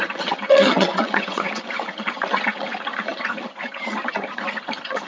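Fish curry in ground-coconut gravy bubbling in an open earthen clay pot: a thick, continuous gurgling and popping. A brief louder sound comes about half a second in.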